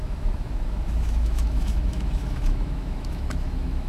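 Road and engine rumble heard from inside the cabin of a moving vehicle, steady and deep, with a few light ticks or rattles scattered through it.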